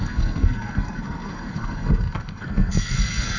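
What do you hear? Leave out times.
Scuba regulator breathing underwater.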